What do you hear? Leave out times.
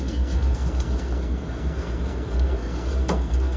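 Domestic pigeons cooing over the steady drone of a fan.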